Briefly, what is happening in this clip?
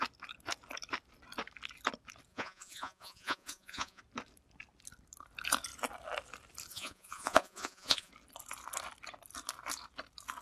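Close-miked chewing of a mouthful of raw kuruma prawn, a steady run of small clicks and smacks with some crunching.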